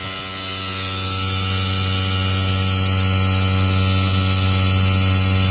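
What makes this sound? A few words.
electrical hum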